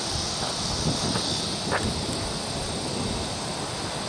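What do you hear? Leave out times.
Steady high-pitched chorus of insects in grassland.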